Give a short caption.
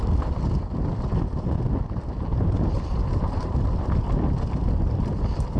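Wind buffeting the microphone as a mountain bike rides fast down a dirt singletrack, with a steady low rumble and scattered knocks and rattles from the bike over the rough trail.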